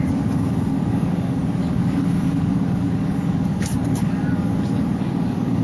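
Van's engine and tyre noise heard from inside the cabin, running steadily as it drives. A couple of brief clicks come about four seconds in.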